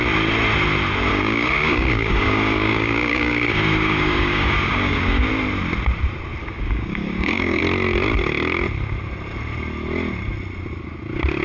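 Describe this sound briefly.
Honda TRX450R quad's single-cylinder four-stroke engine under race throttle. Its note rises and falls over and over as the throttle is opened and shut, with two longer spells of lower, quieter running.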